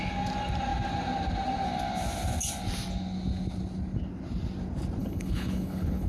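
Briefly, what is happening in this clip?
Hamburg U-Bahn DT4 train braking into a station. Its motor whine falls in pitch as it slows to a stop over a low rumble and a steady hum.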